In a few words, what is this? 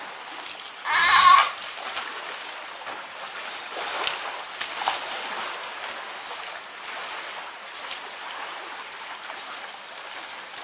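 sea lion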